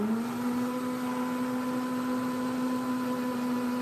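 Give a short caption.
High-speed countertop blender starting up.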